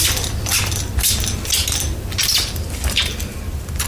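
Small glass hand-pump plant mister spraying water onto the leaves of a potted plant: a series of short hissing squirts, about two a second with brief pauses between.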